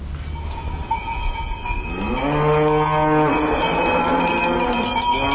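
A cow mooing: one long, loud call about two seconds in, with cowbells ringing and clanking from then on.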